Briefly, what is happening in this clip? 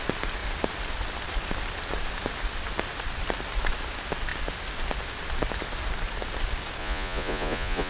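Heavy tropical rain falling on dense rainforest foliage: a steady hiss with many sharp drips and drop impacts close by.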